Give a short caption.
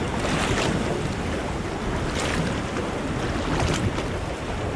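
Wind buffeting the microphone over water lapping around a small boat.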